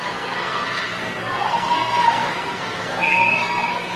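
Referee's whistle blown twice in an ice rink, two short blasts with the second longer and louder, stopping play as a player goes down on the ice.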